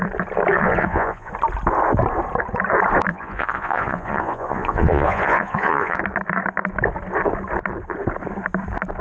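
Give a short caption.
River water sloshing and gurgling around a camera held underwater, heard muffled, with many small crackles and knocks.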